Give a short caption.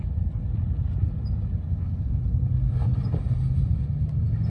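Range Rover Sport (L320) engine running low and steady as the SUV crawls over rocks and ruts, getting a little louder in the later part.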